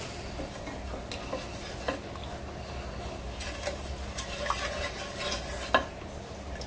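Wooden spatula stirring thick reduced milk in a steel kadai: soft scraping with occasional light ticks of the spatula against the pan, the sharpest about two-thirds of the way through and again near the end.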